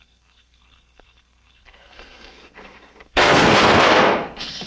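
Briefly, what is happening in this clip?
Night-time chorus of small creatures chirping in a quick, even pulse.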